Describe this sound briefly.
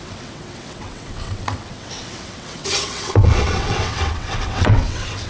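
Hand work on a wooden chopping board: a thud.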